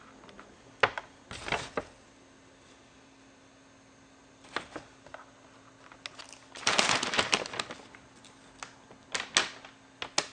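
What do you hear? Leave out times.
Sheets of paper being handled and rustled: scattered sharp crackles and clicks.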